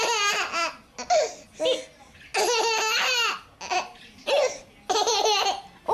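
Baby laughing in repeated bursts of high, wavering laughter: two long peals about a second each, one at the start and one about two seconds in, with several short laughs between and after.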